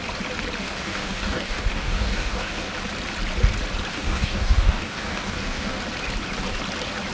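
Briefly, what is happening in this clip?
Small rock waterfall splashing steadily into a pond, with a few low rumbles coming and going.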